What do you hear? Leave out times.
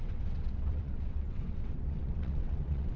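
Airbus A340-300 cabin noise during the landing rollout: the engines and the wheels on the runway make a loud, steady, deep rumble.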